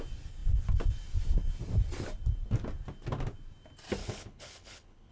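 Bumps, knocks and rustling from a handheld camera being carried and handled, with dull thumps in the first half and short rustling hisses near the end.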